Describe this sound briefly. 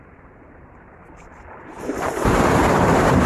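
Sea wave surging and splashing against shore rocks.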